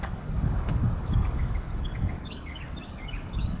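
A small bird giving a quick run of short, high chirps in the second half, over a steady low background rumble.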